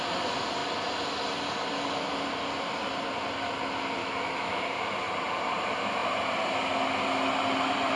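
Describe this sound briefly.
Pratt & Whitney PW1500G geared turbofan of an Airbus A220 running on the ground: a steady rushing whine.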